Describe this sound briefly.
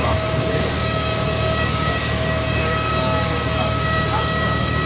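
Parked jet aircraft running on the apron: a steady whine over a low rumble.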